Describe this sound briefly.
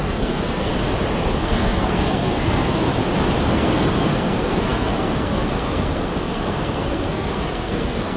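Ocean surf washing steadily onto a beach, with wind on the microphone.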